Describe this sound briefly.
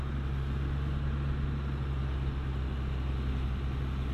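JCB Fastrac tractor's diesel engine running steadily under load while pulling a five-furrow plough through the soil.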